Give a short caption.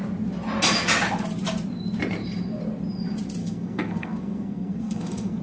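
Small kitchen knife cutting through a red onion held in the hand: a few short, crisp cuts.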